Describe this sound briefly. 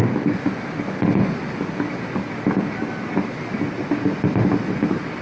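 Distant fireworks going off: a string of irregular dull bangs.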